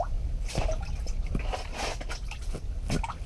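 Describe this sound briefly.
A crappie being lifted out of an ice-fishing hole: water splashing and dripping.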